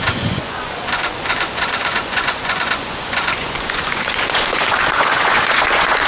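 A small group of people clapping, scattered at first and building into steady applause over the last few seconds.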